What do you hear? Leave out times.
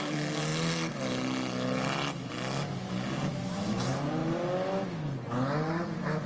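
Several race car engines revving up and down as they accelerate and slow around the track, their pitches rising and falling and overlapping.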